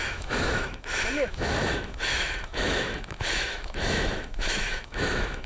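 Heavy, rapid breathing close to the microphone, about two breaths a second: a person out of breath after lifting a heavily loaded motorcycle. A brief short vocal sound comes about a second in.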